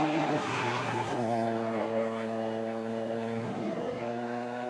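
Formula 4 race car's engine running at speed on track. Its note drops once about one and a half seconds in, then climbs steadily as the car accelerates.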